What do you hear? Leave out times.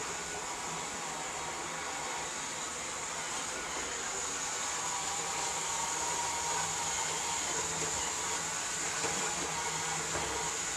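Robot vacuum cleaner running: a steady, high-pitched whir from its suction motor and brushes.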